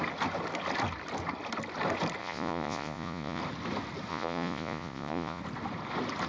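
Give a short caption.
Water splashing and slapping against the plywood hull of a Goat Island sailing skiff under way, with wind noise on the microphone. The slaps come irregularly throughout.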